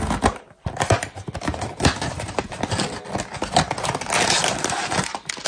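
A blind box's packaging being torn open by hand: irregular tearing and crinkling with scattered sharp clicks, pausing briefly about half a second in.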